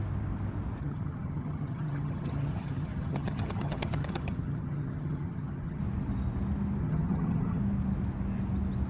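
Outdoor park ambience: a steady low rumble of distant traffic, with small birds giving short high chirps now and then. A quick run of about ten sharp clicks comes about three seconds in, and a low steady hum joins about six seconds in.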